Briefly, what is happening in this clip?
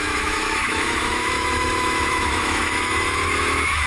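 Rental go-kart engine at racing speed, heard onboard: its note climbs in pitch along the straights and falls away several times as the throttle is lifted for corners.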